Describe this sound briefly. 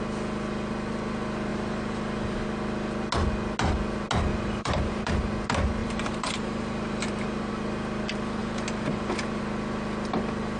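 Lump hammer driving a chisel into rotten wooden hull planking, in scattered single blows.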